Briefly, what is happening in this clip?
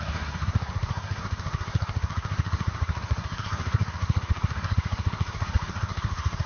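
Yamaha Majesty S scooter's single-cylinder four-stroke engine idling through an SP Tadao Power Box Full 'S' stainless aftermarket muffler, a steady low exhaust pulse.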